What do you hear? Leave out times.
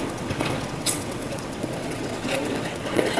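Two sharp clicks close together, as magnets snap onto the metal plate of a stamp-positioning tool to hold a card down. After them come scattered light taps and paper rustles as card stock is handled.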